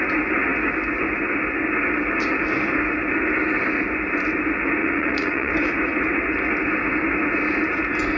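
Icom IC-746PRO HF transceiver's speaker giving a steady hiss of 80-meter band noise on an empty single-sideband channel between transmissions, cut off sharply above the voice range by the receiver's filter.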